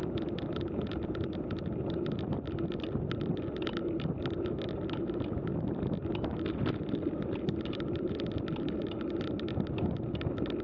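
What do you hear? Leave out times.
Road bike riding uphill at a slow pace: steady tyre-on-rough-asphalt noise and wind buffeting the microphone, with frequent small rattles and ticks.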